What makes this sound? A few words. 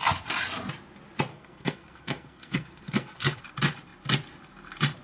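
knife chopping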